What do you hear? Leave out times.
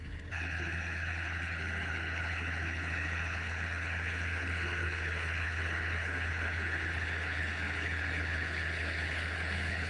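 Tracked tractor's diesel engine running steadily as it works a flooded, muddy paddy field.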